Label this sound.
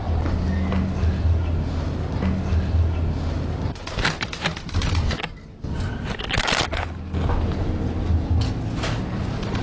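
water splashing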